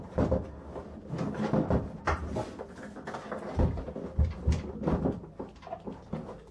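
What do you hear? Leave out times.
Sam4S ER-180U cash register's plastic body being handled and turned round on a desk: irregular clicks, knocks and scrapes.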